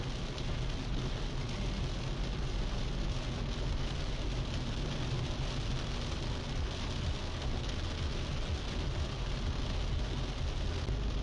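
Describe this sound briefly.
Heavy rain on a car's windscreen and roof, heard from inside a car driving on a flooded road, over a steady low rumble of the car and its tyres on wet tarmac.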